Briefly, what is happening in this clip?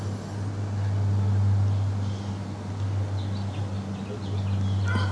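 A low steady hum.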